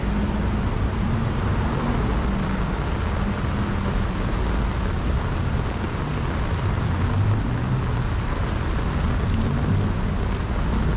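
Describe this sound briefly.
Busy city road traffic: a steady wash of engine and tyre noise.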